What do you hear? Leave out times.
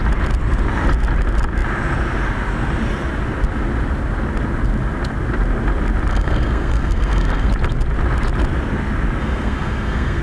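Steady rumbling road and wind noise heard from inside a Quest velomobile's enclosed shell as it rolls along a wet road.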